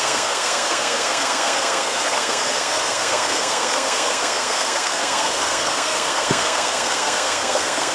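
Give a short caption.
Shallow stream running over stones.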